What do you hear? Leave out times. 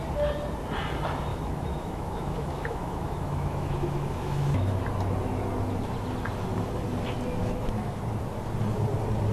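Ratcheting torque wrench clicking in short runs with metal tool handling as the rocker-cover bolts are tightened. No torque-limit click-over is heard: the wrench was not set correctly and the bolts are being overtightened.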